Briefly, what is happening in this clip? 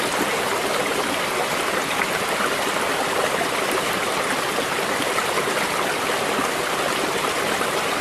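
Rocky mountain stream flowing steadily over small cascades, an even rushing hiss of falling water.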